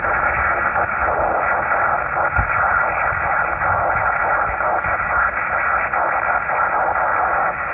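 Steady single-sideband receiver hiss from a Yaesu portable transceiver in USB mode, used as the 144 MHz tuning radio for a 10 GHz station. The operator is tuning slowly while listening for replies to a call. The rushing noise is cut off sharply above about 2.7 kHz.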